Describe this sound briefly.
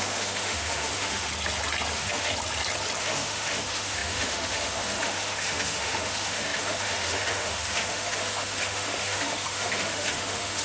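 Water pouring from an inlet pipe into a shallow crayfish pond, a steady splashing trickle with small irregular splashes.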